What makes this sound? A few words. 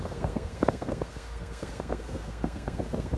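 wind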